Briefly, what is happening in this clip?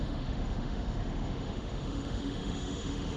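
A passenger train pulling out of a station, a steady rolling rumble of wheels on rails.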